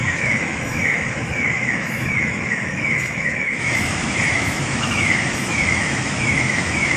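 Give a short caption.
Night-time jungle ambience: a small animal repeats a short call that falls in pitch, over and over at an even pace, above a steady background hiss.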